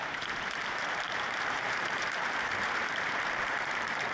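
A large audience applauding: a dense, even wash of clapping that comes in at once and holds steady, beginning to fade near the end.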